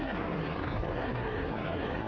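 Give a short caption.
Steady, loud rush of wind over the onboard camera of an FPV model plane in flight: an even noise with no distinct motor tone or breaks.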